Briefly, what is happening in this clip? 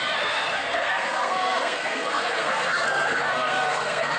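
Large crowd of teenagers shouting and screaming, many voices overlapping at a steady level, with no single voice standing out.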